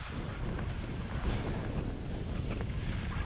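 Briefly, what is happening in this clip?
Wind buffeting the microphone of a skier going downhill, a steady rumble, with skis hissing and scraping over groomed snow.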